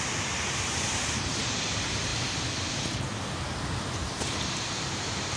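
Steady, even rushing noise with no distinct events, its high hiss thinning for about a second midway.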